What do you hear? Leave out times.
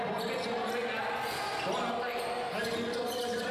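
A basketball being dribbled on a hardwood gym court during a game, its bounces mixed with constant overlapping voices of players and spectators, echoing in a large hall.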